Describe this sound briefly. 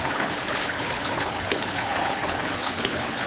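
Steady heavy rain falling, an even hiss with scattered sharp ticks of drops striking a nearby surface.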